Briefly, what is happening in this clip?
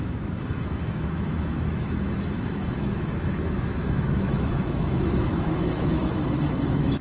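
Steady rumble of city road traffic.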